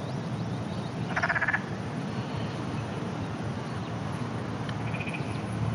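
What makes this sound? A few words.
frog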